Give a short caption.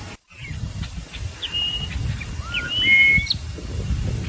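Scarlet-headed blackbird singing: clear whistled notes with rising and falling glides, over a low rumble.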